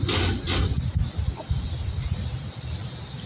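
Steady high-pitched chirring of insects in the background, with a few soft clicks and knocks in the first second and a half as cider is drunk from a glass mug and a bottle.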